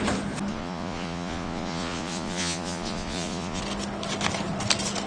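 Soft, irregular clicks and taps of small objects being handled in the hands, over a steady low hum.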